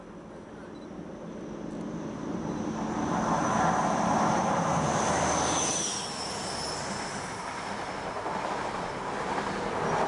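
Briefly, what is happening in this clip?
An InterCity 125 (HST) diesel train passes at speed without stopping.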